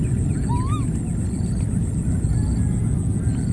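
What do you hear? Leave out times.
Steady low rumble of wind on the microphone.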